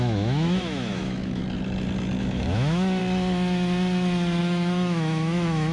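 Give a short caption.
Two-stroke chainsaw cutting up silver maple limb wood, held at full throttle through a series of cuts.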